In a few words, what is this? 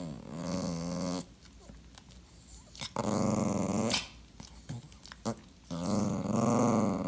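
dog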